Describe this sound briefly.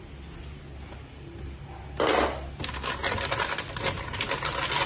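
A few soft knife taps on a plastic cutting board over a low hum.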